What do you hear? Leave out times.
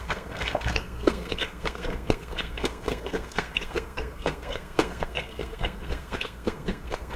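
Close-miked chewing and mouth sounds of someone eating rice, seaweed soup seaweed and gondre (Korean thistle greens): a continuous run of small wet clicks and soft crunches.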